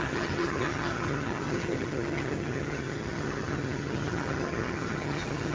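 Bus running along a road at speed, heard from inside the cabin: a steady engine and road rumble with body rattle.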